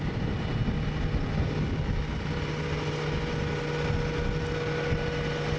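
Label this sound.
forage harvester engine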